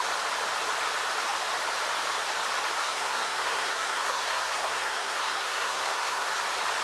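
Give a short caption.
Creek water trickling steadily through the rocks of a small dam into a pool, an even, unbroken rush of running water.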